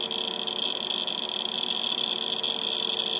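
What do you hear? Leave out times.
Geiger counter clicking so fast that the counts run together into a dense, high crackling buzz: a high count rate from X-rays given off by adhesive tape peeling in a vacuum. A steady low hum of the apparatus runs underneath.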